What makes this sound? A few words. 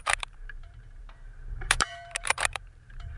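rifle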